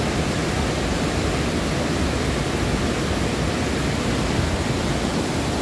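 Water rushing through a river weir: a steady, unbroken rushing noise.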